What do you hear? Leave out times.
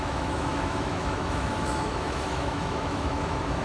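Amada HG1003 ATC press brake running: a steady mechanical hum holding a few even tones, with occasional faint clicks.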